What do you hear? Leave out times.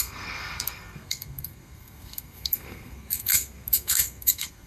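Small metal clicks and clacks from a stainless-steel Desert Eagle fidget toy being worked by hand: a few clicks and two short sliding scrapes, a pause.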